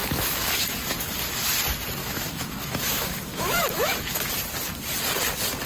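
Rustling and scraping, with a few sharp clicks and a brief squeak about three and a half seconds in.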